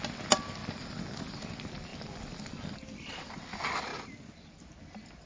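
Battered eggplant slices (beguni) sizzling in hot oil in a wok, with sharp metal clicks of a slotted spoon against the pan, the loudest about half a second in. The sizzling stops about three seconds in, and a brief rustling sound follows around four seconds.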